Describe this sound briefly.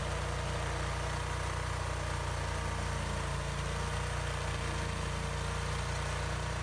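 Vermeer stump grinder's engine running steadily at working speed, its pitch wavering slightly.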